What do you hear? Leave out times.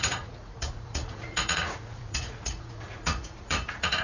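Blacksmith's hand hammer forging a red-hot horseshoe on an anvil horn.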